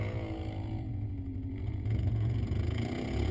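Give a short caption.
Can-Am ATV engine revving hard and unevenly, its pitch rising and falling with the throttle as it works under load through deep mud.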